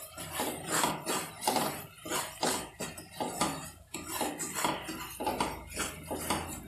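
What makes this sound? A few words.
spatula stirring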